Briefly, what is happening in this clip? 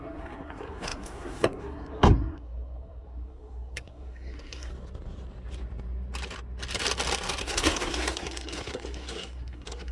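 Keys jangling as they are lifted off a wall hook.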